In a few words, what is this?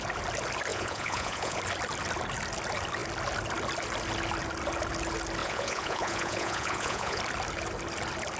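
river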